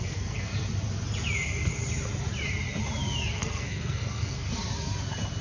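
Monkeys giving short high-pitched squeals, each sliding down in pitch, about five times, over a steady low rumble.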